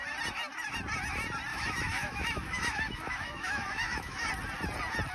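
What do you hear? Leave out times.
A huge flock of Canada geese mixed with snow geese calling overhead: a dense, unbroken chorus of many overlapping honks and yelps. Wind buffets the microphone with a low rumble underneath.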